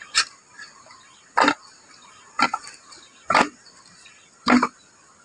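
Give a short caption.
Cut bamboo tube sections knocking together as they are picked up and stacked in the arms.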